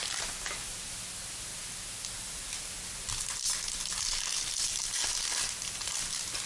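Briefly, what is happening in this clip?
Cellophane wrapper of a basketball card pack crinkling and tearing as it is ripped open and handled, in two bouts of crackling.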